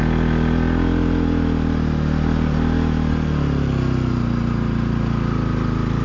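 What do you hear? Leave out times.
Bajaj Pulsar NS200's single-cylinder engine ridden hard.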